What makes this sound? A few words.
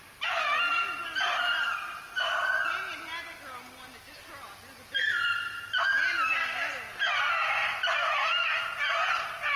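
beagle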